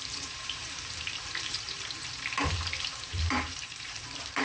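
Sliced onions frying in hot oil in a nonstick frying pan: a steady sizzle. About two seconds in, a metal spatula starts stirring them, scraping and knocking against the pan three times.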